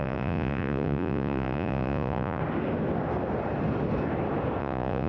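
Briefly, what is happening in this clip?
De Havilland Canada Dash 8-400 turboprop's two Pratt & Whitney PW150A engines and propellers running as the airliner slows on the runway after landing and taxis off.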